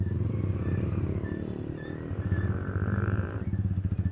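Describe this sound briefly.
Yamaha 155 cc single-cylinder motorcycle engine with a loud aftermarket full-system exhaust, running at low speed.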